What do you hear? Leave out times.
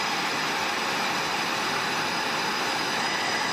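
Twin-engine fighter jets running on the flight line: a steady jet rush with a high turbine whine in several held tones.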